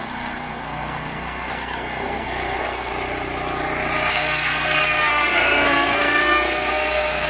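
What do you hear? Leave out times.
Junior Peterson swingblade sawmill running on its 13.5 horsepower Briggs & Stratton engine, its circular blade cutting through a log.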